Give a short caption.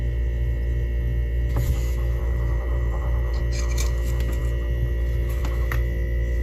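Steady low hum with faint scratching and rubbing of espresso preparation.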